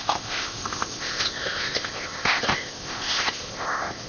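Fingers and fingernails tapping and rubbing on a high-heeled shoe: a scatter of small clicks and short scratchy sounds.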